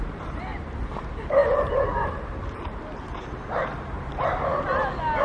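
Children's voices calling out in two short excited bursts, one about one and a half seconds in and a longer one near the end, with pitch sliding up and down.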